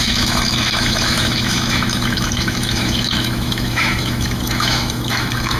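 Water being poured into a plastic tub, trickling and tapering off. A few separate drips follow in the second half, from the test rig the builder calls dripping a little because it is roughly put together.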